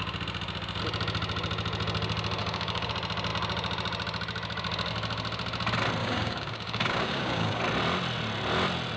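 Old-generation Yamaha NMAX's liquid-cooled single-cylinder scooter engine idling with the rough, clattering "kemletek" noise that is being diagnosed. The note is steady, then turns rougher and less even about six seconds in.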